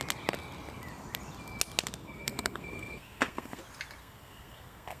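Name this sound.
campfire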